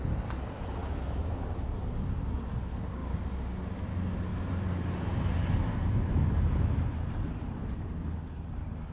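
A motor vehicle passing close by: a low engine rumble that swells to its loudest about six seconds in and then fades.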